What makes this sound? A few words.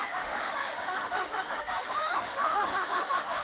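laughter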